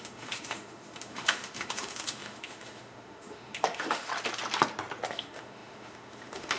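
Thin plastic 2-liter soda bottles, joined neck to neck and holding water, clicking and crackling irregularly as they are gripped, swirled and turned over.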